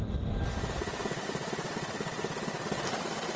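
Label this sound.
missile launch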